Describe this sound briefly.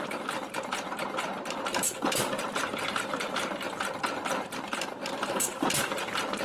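1918 Baker Monitor 1¼ hp upright hit-and-miss engine running a Beatty water pump.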